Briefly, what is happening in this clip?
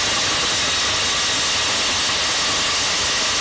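RT-160 handheld core drill running with its core bit cutting into clinker brick, a dust-extraction vacuum running with it: a loud steady grinding whine.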